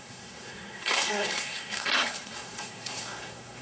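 Mostly speech: a voice says "alright", with another short vocal sound about a second later, over a steady low electrical hum.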